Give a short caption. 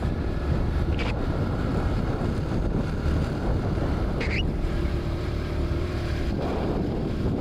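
Motorcycle engine running at cruising speed, with wind buffeting the microphone.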